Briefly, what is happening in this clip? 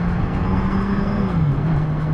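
Kawasaki Z1000's inline-four engine pulling under acceleration, its note climbing steadily.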